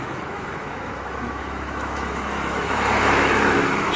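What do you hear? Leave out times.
Street traffic, with vehicle engines running and passing.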